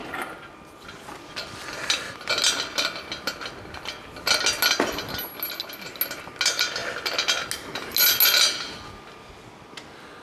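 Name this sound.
metal tools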